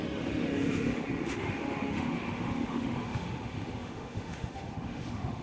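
A motor vehicle passing on a nearby road, its engine swelling to loudest about a second in and then slowly fading.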